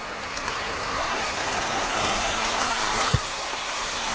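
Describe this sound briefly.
HO scale model locomotive running along the track close to the camera: a steady rushing noise, broken by a few sharp clicks and knocks.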